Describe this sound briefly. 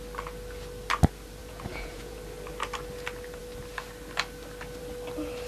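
Scattered faint clicks and knocks of large plastic building blocks being handled and pushed about.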